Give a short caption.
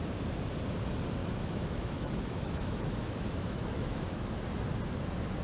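Waterfall and stream rushing below a footbridge: a steady, even noise of falling white water.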